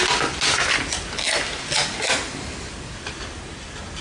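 Handling of paper stickers and a sticker sheet over a planner page: a handful of light, sharp clicks and paper taps in the first two and a half seconds, then quiet handling.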